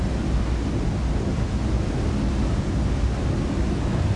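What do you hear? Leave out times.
Steady rush of water pouring over a river dam and through the rapids below it.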